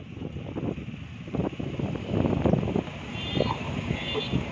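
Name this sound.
conch shell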